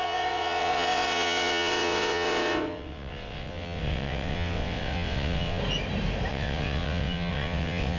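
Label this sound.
train horn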